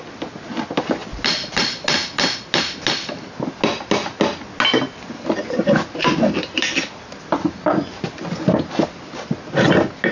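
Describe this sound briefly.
Metal tools knocking and clanking on the rusty steel parts of an old water pump during disassembly: bursts of sharp, ringing metallic strikes separated by quieter stretches.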